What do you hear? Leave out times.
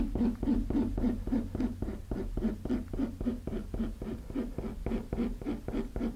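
A hobby knife blade scratching cross-hatch score lines into the root edge of a fiberglass rocket fin, in a rapid, continuous run of short strokes. This scuffs the bonding surface so epoxy will grip.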